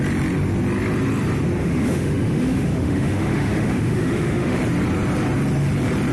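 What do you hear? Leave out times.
A group of trail motorcycles riding past together, many engines running at once in a steady, loud, continuous engine noise.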